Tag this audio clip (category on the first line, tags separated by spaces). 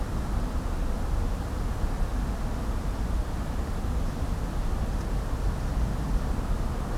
Soundscapes > Nature
artistic-intervention raspberry-pi sound-installation modified-soundscape Dendrophone weather-data data-to-sound field-recording phenological-recording natural-soundscape alice-holt-forest soundscape nature